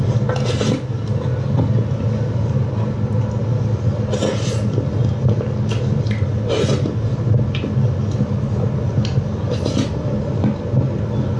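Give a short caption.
Close-up eating sounds of a person biting into and chewing a meat sandwich, with scattered short clicks and crackles, over a steady low hum.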